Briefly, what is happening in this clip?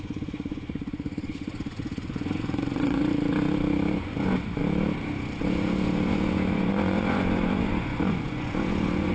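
Dirt bike engine heard on-board, revving and easing off over a rough trail, with short knocks and clatter.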